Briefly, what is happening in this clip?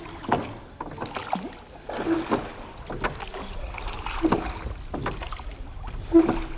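Hand-rowed wooden boat being rowed.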